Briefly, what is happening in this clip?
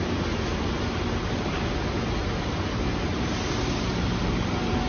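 Steady mechanical hum of Amtrak Amfleet I passenger coaches standing at a covered platform, from their air-conditioning and electrical equipment running, with a low, even drone and hiss.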